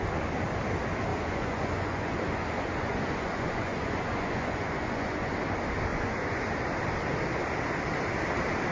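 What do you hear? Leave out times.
Rain-swollen river in flood rushing and churning over rocks as whitewater, a steady, unbroken rushing noise.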